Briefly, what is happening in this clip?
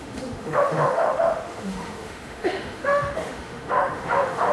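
Speech in short, separated phrases with pauses between them, heard through a lecture microphone.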